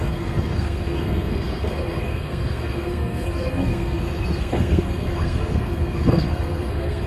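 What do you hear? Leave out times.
Loaded freight train of covered hopper cars rolling by, a steady clatter of wheels on rail.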